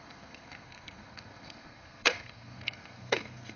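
Fuzion scooter clacking on asphalt as it is tipped and set down: one sharp loud clack a little past halfway, a smaller one about a second later, and a few faint ticks between.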